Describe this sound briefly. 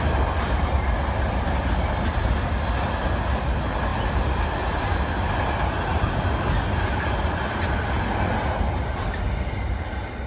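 A freight train's wagons rumbling steadily past.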